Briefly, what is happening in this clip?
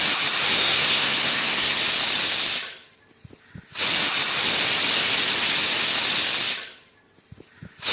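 Stovetop pressure cooker whistling.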